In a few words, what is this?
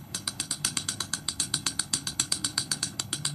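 palette knife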